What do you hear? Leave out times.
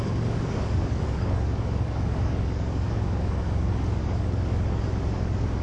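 Motorcycle engine running under way, with a steady rush of wind over the camera.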